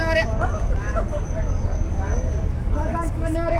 Kebena, Addis Ababa, Éthiopie - sedistkilo's weyelas
weyela is how's called the bus crier. he announces the stops and destination of the blue and white mini vans.
sedistkilo = the 6th kilometer from piazza.
Addis Ababa, Ethiopia, 28 October 2011, 19:41